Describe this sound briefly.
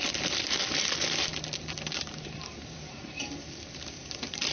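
A plastic food bag crinkling in several bursts as oiled butternut squash slices are lifted out with metal tongs and laid on a grill over a wood fire, which sizzles faintly between them.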